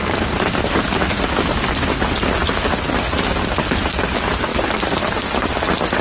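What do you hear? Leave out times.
Steady rain falling on the forest, with many close individual drops ticking sharply through the even hiss.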